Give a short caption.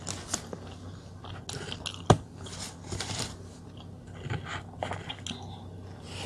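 A person chewing and biting into a thick burger, with many short wet clicks and crackles.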